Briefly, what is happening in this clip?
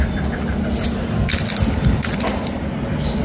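Grass and dry leaves rustling and crackling underfoot.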